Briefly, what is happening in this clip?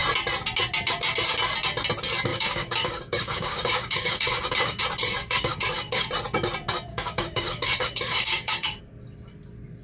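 Metal stirring utensil scraping and clinking against the inside of an aluminium pouring pot as it stirs fragrance oil into melted paraffin wax.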